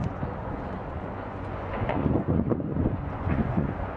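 Wind buffeting the microphone, in stronger gusts about halfway through, over a steady low rumble.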